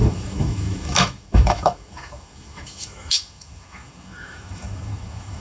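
Utility knife and steel ruler worked on a workbench while scoring a Lexan polycarbonate sheet: light scraping and a few sharp clicks, the two loudest about half a second in and about three seconds in.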